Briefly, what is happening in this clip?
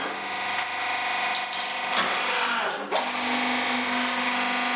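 100-ton hydraulic press running steadily while its ram crushes a small cup.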